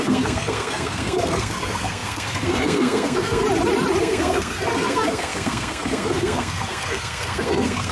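Small forest creek trickling and gurgling over rocks, with a brief knock about a second in.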